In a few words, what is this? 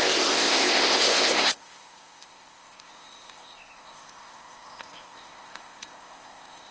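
steam train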